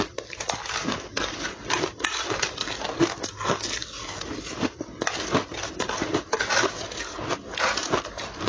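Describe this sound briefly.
Close-miked biting and chewing of refrozen soft ice: a dense, irregular run of crisp crunches and crackles.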